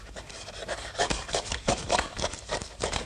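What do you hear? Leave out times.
Small birds chirping and trilling.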